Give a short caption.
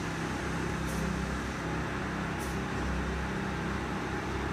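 Steady machine-like hum and hiss with a low drone, and a few faint ticks.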